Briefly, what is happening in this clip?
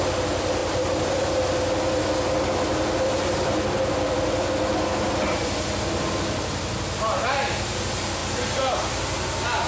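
Large electric blower fan that keeps an inflatable air-race pylon inflated, running with a steady rush of air over a constant motor hum.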